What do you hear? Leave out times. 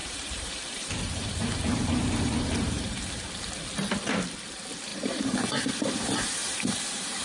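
Vegetables sizzling steadily in a large pot over a fire while being stirred.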